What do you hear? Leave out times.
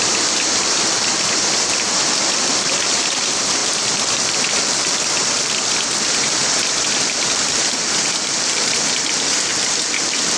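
Running water from a mountain stream flowing over rocks: a steady rushing hiss.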